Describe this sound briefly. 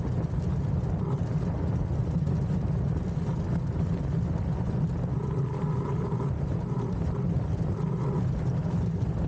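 DN-class iceboat sailing at speed: a steady low rumble of its runners on the ice mixed with wind noise.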